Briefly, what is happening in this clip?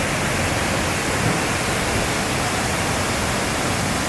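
Waterfall cascading over rock ledges.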